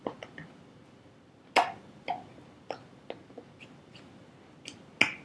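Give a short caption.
Hands clapping, slapping and tapping against each other and the body while signing.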